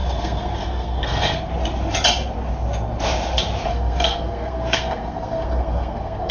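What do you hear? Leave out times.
Irregular metallic clicks and clinks from a screwdriver working screws on the sheet-metal case of a desktop computer power supply unit as it is handled, with a few louder knocks. A steady low hum runs underneath.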